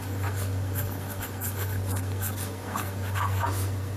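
A pen writing on paper: faint, short scratching strokes as letters are written by hand, a little louder near the end. A steady low hum runs underneath.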